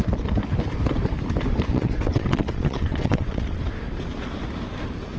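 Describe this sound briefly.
Wind buffeting the microphone on a mountain bike descending a dirt downhill trail, mixed with tyre noise on the ground and scattered knocks and rattles from the bike over rough terrain.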